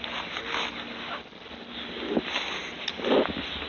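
Soft footsteps and rustling handling noise from a handheld camera being carried through a garden, with a small sharp click a little over two seconds in.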